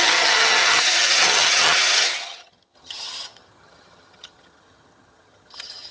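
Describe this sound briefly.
Corded rotary hammer drilling a 1/8-inch hole into concrete.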